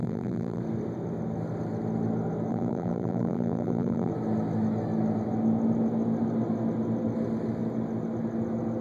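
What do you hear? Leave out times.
Steady low mechanical hum of running machinery.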